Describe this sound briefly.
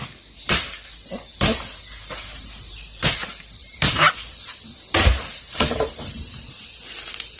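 Insects buzzing steadily in two high tones, over a string of sharp knocks.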